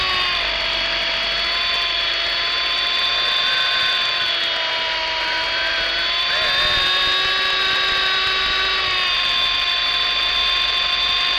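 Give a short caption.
Electric motors and rotor of an MJX F45 remote-control helicopter in flight, heard close up as a steady whine. The pitch dips and shifts several times as the throttle is changed.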